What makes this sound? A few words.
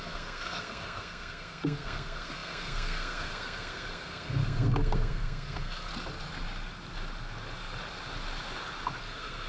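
kayak hull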